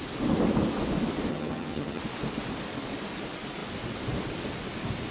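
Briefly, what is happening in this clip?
Thunderstorm: steady rain falling.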